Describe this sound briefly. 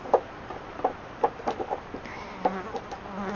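Small hard cast-resin stones lightly clicking and tapping as they are handled and set down on paper over a metal tray: about a dozen separate clicks at uneven intervals.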